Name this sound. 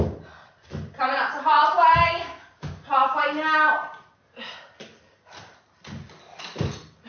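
dumbbell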